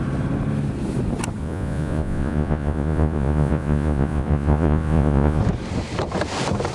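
Toyota Hilux pickup heard from inside the cab while driving over farmland: a steady engine and road rumble, with occasional sharp knocks and rattles, one clear one about one and a half seconds in.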